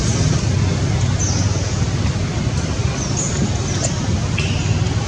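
Outdoor ambience among trees: a steady low rumble under a faint hiss, with short high chirps a few times and one lower, falling chirp near the end.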